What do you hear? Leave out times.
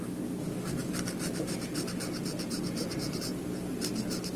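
Pencil scratching faintly on lined notebook paper as maze lines are drawn, in two runs of quick, short strokes.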